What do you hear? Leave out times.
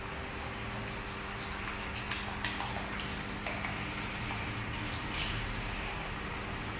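Water spraying from a handheld shower head over a man's face and hair into a shampoo basin: a steady hiss of running water with scattered small splashes and clicks.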